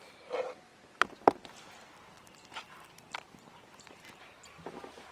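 A hand squelching through thick batter in a steel bowl, coating pieces of stuffed pointed gourd, with two sharp clicks close together about a second in.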